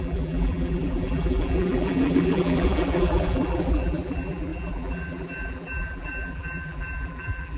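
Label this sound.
train and crossing bell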